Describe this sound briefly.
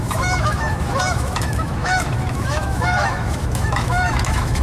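A flock of geese honking continuously, many calls overlapping.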